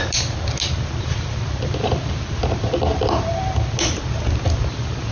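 A few faint, sharp clicks at irregular spacing from a cannon pinion remover's steel jaws being worked against a watch movement held in a movement holder. The tool is not getting a grip on the cannon pinion.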